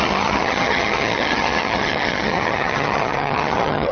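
Steady rush of wind and road noise through an open window of a car moving at speed. About four seconds in, the rush drops away and a voice lets out a long, high yell.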